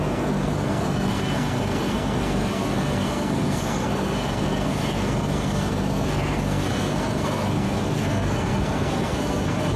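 Sublimation paper coating machine running: a loud, steady mechanical drone with a constant low hum underneath.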